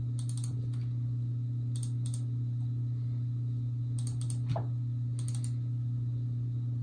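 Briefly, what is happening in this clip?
Scattered clicks of a computer mouse, some single and some in quick pairs, over a steady low hum.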